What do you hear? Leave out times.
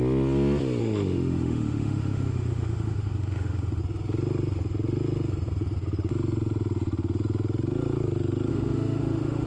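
Quad ATV engine running while riding a dirt trail.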